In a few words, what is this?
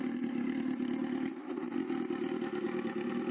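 motorcycle engine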